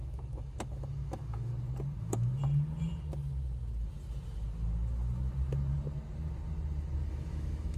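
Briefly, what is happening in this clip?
A low vehicle engine rumble whose pitch rises and falls in a few swells, with scattered clicks and taps from hands handling the plastic blower motor housing under the dashboard.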